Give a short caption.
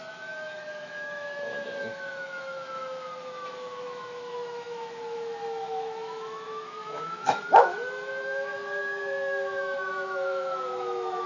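Emergency vehicle sirens wailing in slow rises and falls, at least two overlapping and growing louder.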